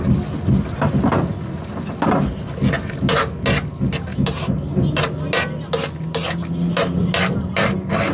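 A spoon stirring sauce in an aluminium wok, clinking and scraping against the pan in irregular strokes.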